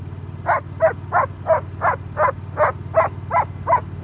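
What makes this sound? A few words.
dog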